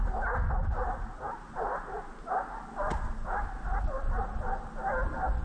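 Hunting dogs giving voice on a hare's trail: a rapid, unbroken run of short yelping barks, several a second.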